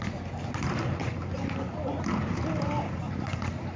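Basketballs bouncing on a hard court: a string of irregularly spaced thuds as players dribble.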